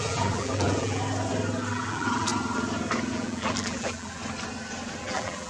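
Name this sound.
vehicle engine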